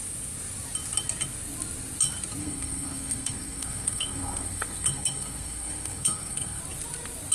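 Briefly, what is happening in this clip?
Diced onions sautéing in oil in a nonstick frying pan, a steady sizzle.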